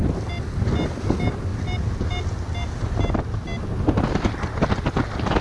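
Paragliding variometer beeping its climb tone, about two short high-pitched beeps a second, a sign that the glider is climbing in rising air; the beeps stop about three and a half seconds in. Under it, heavy wind rush from the airflow on the microphone, gustier near the end.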